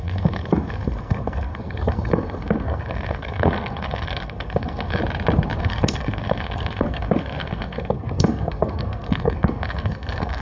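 Fireworks going off all around: a steady run of irregular pops and bangs, sometimes two or three in quick succession, over a low steady rumble.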